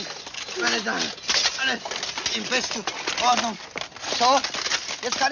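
Short wordless vocal sounds, rising and falling in pitch, amid a run of clicks and knocks.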